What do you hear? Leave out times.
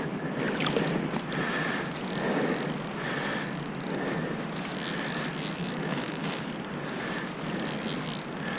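Small spinning reel on an ice-fishing rod being cranked, winding in line with a soft, evenly pulsing whirr at each turn of the handle. A brief pitched hum opens it.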